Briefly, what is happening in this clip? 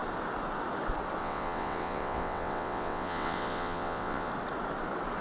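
A fast, high-running mountain trout stream rushing over rocks in a steady, loud flow.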